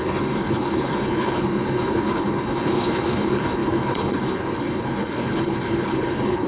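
An iPhone 12 Pro Max being lifted out of its box, giving two sharp clicks a fifth of a second apart about four seconds in, over a steady room hum.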